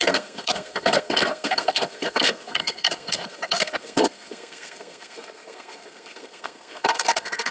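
Irregular metal clicks and clinks as a vintage lathe's spindle assembly is worked apart by hand, with a wrench on the spindle nose and the bronze bearing at its cast-iron housing. The clicks come thick for about the first four seconds, stop for a quiet stretch, then return as a quick cluster near the end.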